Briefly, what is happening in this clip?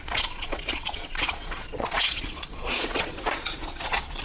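Close-miked eating sounds: a person biting and chewing soft, slippery strips of food, with many quick wet mouth clicks and smacks.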